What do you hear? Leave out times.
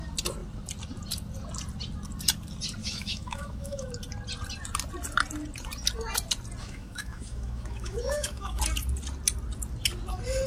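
People chewing food close to the microphone, with many small sharp clicks scattered throughout from mouths and spoons.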